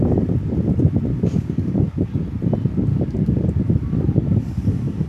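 Wind buffeting the microphone: a loud, gusty low rumble that comes and goes in rapid flutters.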